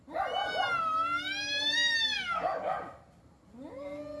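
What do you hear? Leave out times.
Two cats in a standoff, yowling at each other.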